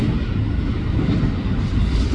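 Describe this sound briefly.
Union Pacific intermodal freight train rolling past at speed: a steady, loud, heavy rumble of wheels on rail.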